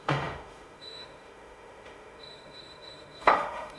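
A chef's knife chopping through green beans onto a wooden chopping board: two sharp knocks about three seconds apart, the second one louder.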